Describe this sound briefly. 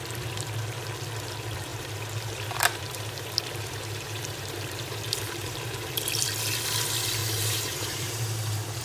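Water being poured into a pot of fried mutton and potatoes to make the broth.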